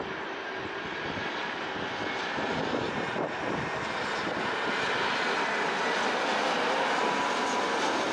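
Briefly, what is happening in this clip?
Airbus A320 jet engines.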